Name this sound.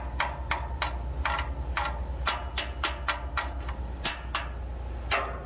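chipping hammer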